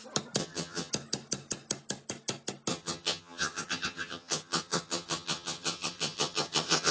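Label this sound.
hammer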